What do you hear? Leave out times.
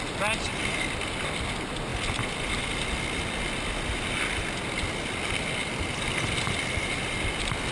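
Orange Five mountain bike riding fast down loose gravel singletrack: a steady rumble and rattle of tyres on gravel and the bike shaking over the rough surface, with a few sharp knocks from bumps.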